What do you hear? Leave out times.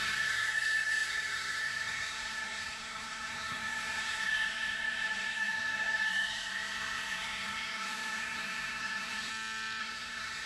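Webra 50 two-stroke glow engine and coaxial rotors of a homemade radio-controlled model helicopter in flight, running with a steady, high-pitched engine note.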